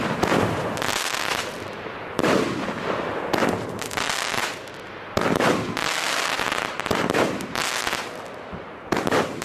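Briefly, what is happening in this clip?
The 'Geiler Macker', a 19-shot, 30 mm consumer firework battery, firing.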